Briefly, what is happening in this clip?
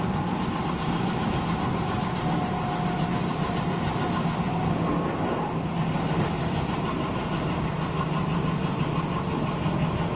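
Seibu Railway electric commuter train running along the line: a steady rumble of wheels on the rails.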